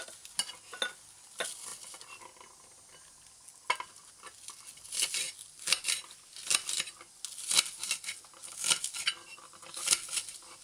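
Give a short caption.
Kitchen knife chopping scallions on a metal tray.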